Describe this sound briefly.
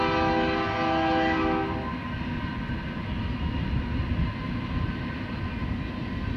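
Train horn sounding three blasts, a long one, a short one.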